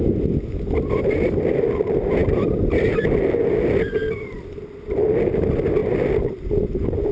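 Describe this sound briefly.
Wind buffeting a body-worn camera's microphone and skis sliding and scraping over groomed snow during a downhill run.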